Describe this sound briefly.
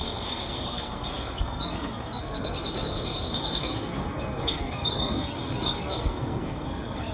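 Small songbirds singing in high twittering phrases and trills, with two longer buzzy notes, over a steady background hum.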